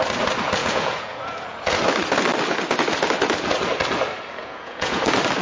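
Fireworks display: three volleys of aerial shells bursting a couple of seconds apart, each a dense crackle of many sharp reports that thins out before the next.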